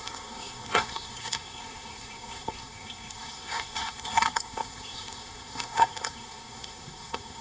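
Scattered light clicks and taps of wooden meatball skewers against a steel bowl of chili sauce and a metal serving tray, with one sharp click about half a second in.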